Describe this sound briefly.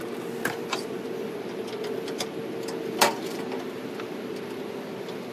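Scattered light clicks and knocks of handling close to the microphone.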